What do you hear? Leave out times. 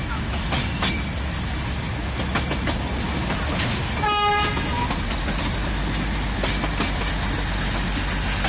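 Darjeeling Himalayan Railway narrow-gauge toy train running, with a steady low rumble and scattered clicks from the wheels and couplings.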